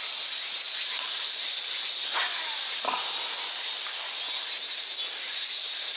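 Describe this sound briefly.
Steady, high-pitched hiss of a summer insect chorus.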